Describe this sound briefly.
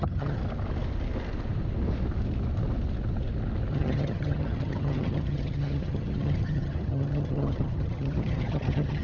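Wind buffeting the camera microphone while a mountain bike rides down a dirt trail, with steady tyre and rolling noise and scattered knocks from the bike over rough ground.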